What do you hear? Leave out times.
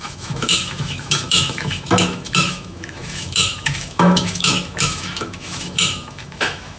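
Stiff brush scrubbing a live crab's shell in a stainless-steel bowl of water.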